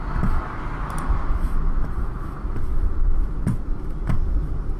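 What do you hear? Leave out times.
Handling noise: rubbing and scraping over a low rumble.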